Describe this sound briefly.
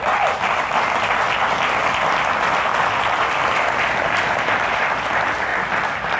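Congregation applauding.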